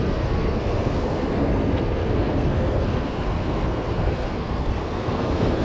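Strong wind buffeting a GoPro microphone over heavy surf breaking on rocks, a steady dense noise with no let-up.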